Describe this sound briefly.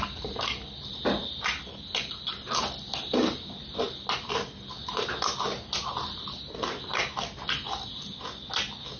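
Close-miked mouth sounds of fried fish being eaten by hand: wet chewing, smacking and small crunches as pieces are bitten and picked from the bones, coming in irregular clicks. A faint steady high tone runs underneath.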